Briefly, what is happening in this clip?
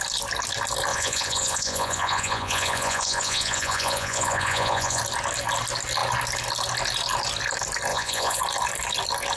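Steady trickle and splash of water falling from small pipe spouts into the basins of a tiered tabletop cascade fountain fed by a small submersible pump.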